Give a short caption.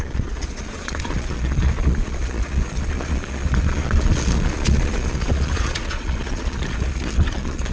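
Orbea Laufey hardtail mountain bike on rocky singletrack, heard from a camera mounted on its handlebar: a continuous rumble of tyres over rock and dirt with frequent clicks and rattles from the bike jolting, and wind buffeting the microphone.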